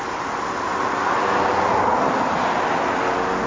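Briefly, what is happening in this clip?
Automatic rollover car wash gantry running over a car.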